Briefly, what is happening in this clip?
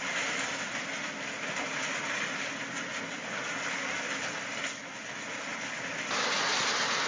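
Doppstadt SM518 Plus trommel screen running under load: a steady, dense mechanical noise of the rotating screen drum and conveyors as topsoil tumbles through.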